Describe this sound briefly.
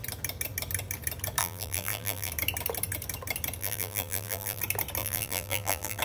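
Fork whisking raw eggs in a glass measuring cup.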